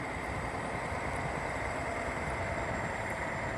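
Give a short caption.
Diesel engine of a 2006 Peterbilt 379 semi tractor running at low revs as the bobtail truck moves slowly, a steady low rumble.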